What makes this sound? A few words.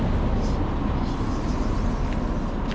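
spray can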